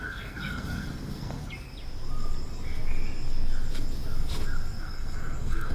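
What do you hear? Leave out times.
Outdoor woodland ambience: birds chirping and insects buzzing steadily over a continuous low rumble.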